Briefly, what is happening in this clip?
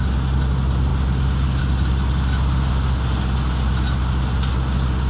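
Peanut thresher running steadily, a deep even hum from its drive with a dense dry rustling hiss as peanut plants are fed through it.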